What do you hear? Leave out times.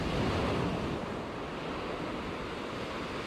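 Small waves breaking and washing up a sandy beach, the surf swelling and easing as each wave comes in, with wind rumbling on the microphone.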